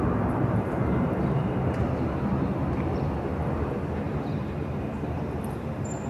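Twin-engine jet airliner climbing overhead after takeoff, its engines a steady low rumble that slowly fades as it moves away.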